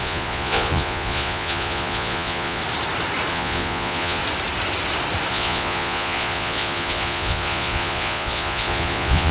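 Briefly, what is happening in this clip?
Heavy rain mixed with small hail pelting a flooded concrete driveway as a steady hiss.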